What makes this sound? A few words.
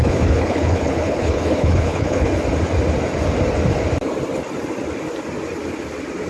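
background rumble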